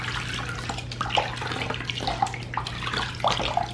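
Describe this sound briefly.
Water splashing and trickling in a plastic basin as a hand scoops it up and pours it over a newborn's head to rinse her hair, with water dripping back from the hair into the basin in short, irregular splashes.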